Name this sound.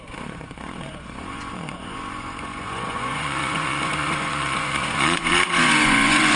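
dirt bike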